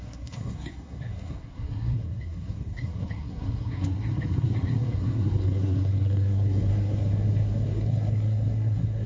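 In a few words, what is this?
truck engine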